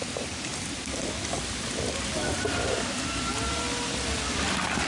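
Hands mixing ground chilli paste into raw snakehead murrel fish steaks: a faint, wet, crackly squelching that grows a little louder near the end.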